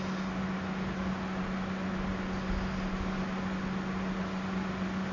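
A steady machine hum, a constant low tone over an even hiss, with nothing else standing out.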